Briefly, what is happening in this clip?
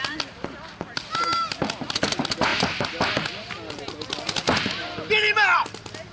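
Paintball markers firing long, rapid strings of shots.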